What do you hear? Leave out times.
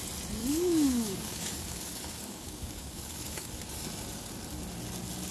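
Skewered pork mask sizzling and crackling on a grill as a thick sauce is brushed on and drips onto the flames.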